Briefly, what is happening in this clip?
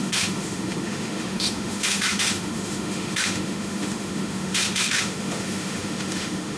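Marker pen scratching across a football shirt in short, irregular strokes as it is signed, over a faint steady low hum.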